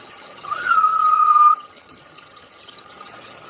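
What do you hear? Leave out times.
Water trickling steadily over the stone ledges of a small garden pond waterfall into the pool below.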